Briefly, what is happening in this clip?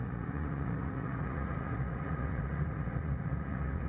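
ICP Bingo ultralight's engine and propeller droning steadily in flight, heard inside the cockpit.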